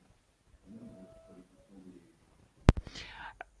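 A faint, low voice murmuring over a call line, then a single sharp click about three seconds in, followed by a short hiss and a few small clicks.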